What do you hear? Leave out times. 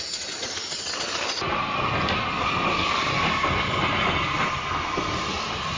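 Steam locomotive hissing steam, a steady rushing hiss.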